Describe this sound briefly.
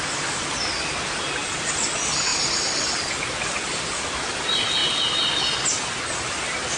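Forest ambience.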